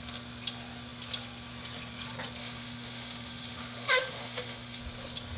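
Philips masticating slow juicer running with a steady low motor hum as its auger crushes leafy greens, with scattered small clicks and crackles and a sharper crack about three and a half seconds in.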